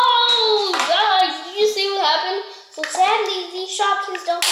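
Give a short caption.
A young girl's voice, vocalizing without clear words.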